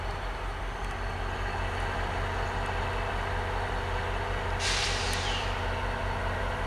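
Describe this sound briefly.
A diesel passenger train's coaches run past on the rails with a steady rushing rattle.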